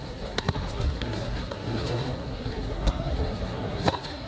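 Tennis rally on a hard court: sharp racket-on-ball hits, several in a row about a second apart, over the steady background noise of a stadium crowd.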